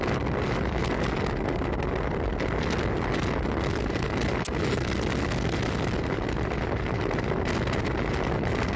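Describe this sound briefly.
Steady wind rush on the microphone, with road and engine noise from a pickup truck moving at speed.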